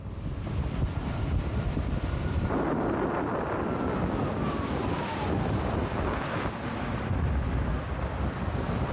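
Blue Angels jets passing overhead in formation: a jet roar that swells about two and a half seconds in, with a whine that falls in pitch as they go by. Heavy wind noise on the microphone runs underneath.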